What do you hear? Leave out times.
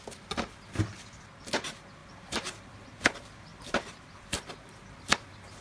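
A kitchen knife chopping long beans on a plastic cutting board.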